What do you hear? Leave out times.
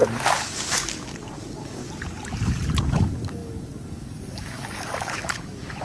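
Footsteps sloshing through shallow floodwater on a path, with plants brushing and rustling, in irregular swishes that come in clusters.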